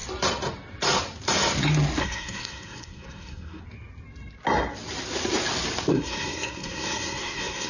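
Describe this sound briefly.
Stainless steel Instant Pot steamer rack and inner pot being unwrapped and handled: several metal clinks and knocks with plastic wrap crinkling.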